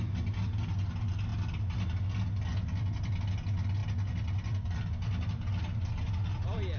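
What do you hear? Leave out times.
Cammed, Procharger-supercharged 5.4-litre two-valve V8 of a 1999 Mustang GT idling steadily.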